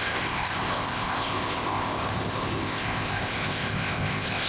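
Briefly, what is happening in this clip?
Diesel farm tractors, a John Deere 5310 among them, running steadily while pulling round straw balers.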